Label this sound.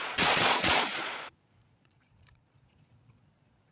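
pistol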